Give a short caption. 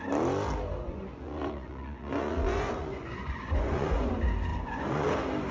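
A car doing burnouts and donuts, its engine revving up and down over and over while the tyres squeal and skid on the asphalt.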